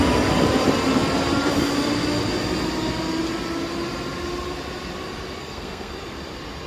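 Class 334 electric multiple unit moving away, its traction motors whining over wheel rumble on the rails. The whine falls slightly in pitch and the whole sound fades steadily as the train recedes.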